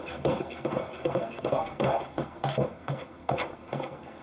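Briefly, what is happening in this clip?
Metal whisk stirring a wet baking-soda and washing-soda paste in a glass mixing bowl, clicking and scraping against the glass in quick, irregular strokes.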